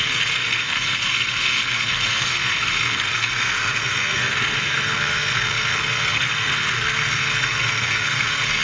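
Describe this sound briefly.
Sport motorcycle engine pulling steadily at highway speed.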